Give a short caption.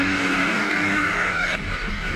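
Motocross bike engine at race pace, heard from a camera mounted on the bike.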